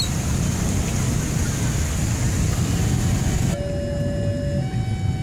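Motorcycle traffic rumbling across a level crossing. About three and a half seconds in, after a cut, a railway crossing warning alarm sounds, alternating steadily between two tones held about a second each, signalling an approaching train.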